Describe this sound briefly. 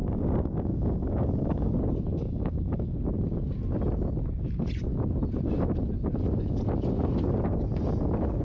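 Steady wind buffeting the microphone, a loud low rumble, with scattered light clicks over it.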